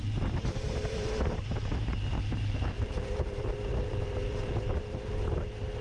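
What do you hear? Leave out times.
Triumph Street Triple's three-cylinder engine running under way, its pitch rising and falling with the throttle, with wind noise on the microphone.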